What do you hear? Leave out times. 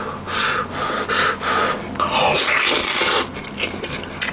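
A person biting and chewing meat off pork spine bones from gamjatang (pork spine stew), eaten by hand. The chewing comes in irregular bursts.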